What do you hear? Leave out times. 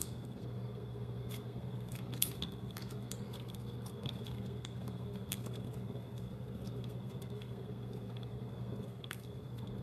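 Clear slime worked by hand, pressed, stretched and pulled, giving scattered sticky clicks, pops and crackles over a steady low hum.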